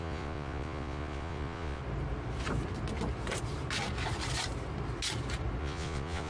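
Paper and thin cardstock being handled: a few short rustles and taps from a folded poster and album inserts, over a steady low background hum.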